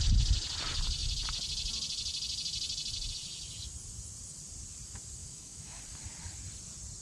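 Insects buzzing steadily in a high, rasping drone with fine rapid pulsing. About four seconds in, one buzz cuts off and a higher hiss carries on.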